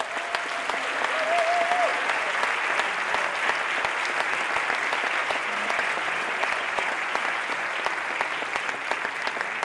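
A large audience in a lecture hall applauding: dense clapping that swells over the first couple of seconds, holds steady, and eases slightly near the end.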